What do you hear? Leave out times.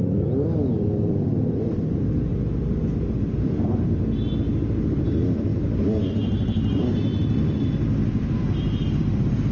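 Motorcycle engines idling and being revved again and again, the pitch sweeping up and down, from a Yamaha R15 fitted with an aftermarket exhaust meant to make it sound like a four-cylinder, among other bikes running nearby.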